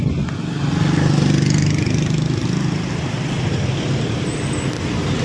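Motor vehicle engine and road noise: a steady low engine rumble that swells about a second in, as a vehicle passes or speeds up, then settles.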